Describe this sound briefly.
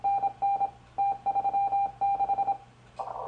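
Morse code on the 40 m band from a ham radio transceiver.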